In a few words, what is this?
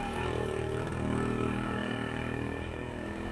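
vehicle engine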